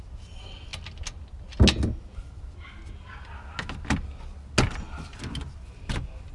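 Metal hand tools knocking and clicking under a car: a torque wrench and 24 mm hex socket being taken off a freshly tightened gearbox drain plug and handled. About half a dozen sharp knocks come at irregular intervals, the loudest about one and a half seconds in, over a low steady rumble.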